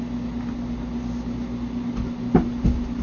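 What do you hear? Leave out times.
A steady low hum.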